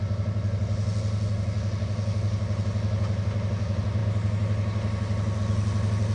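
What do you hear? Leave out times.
Diesel locomotive hauling a train of oil tank wagons, its engine running with a steady low drone that grows gradually louder as it approaches.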